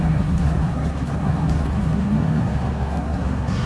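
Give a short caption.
A steady engine hum that swells and fades at intervals.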